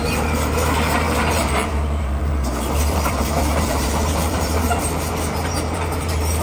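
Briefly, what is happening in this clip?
Komatsu crawler bulldozer's diesel engine running steadily under load, with the clatter of its steel tracks and blade as it pushes a pile of broken stone.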